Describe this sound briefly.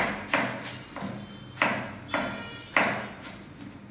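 Kitchen knife chopping cabbage on a plastic cutting board.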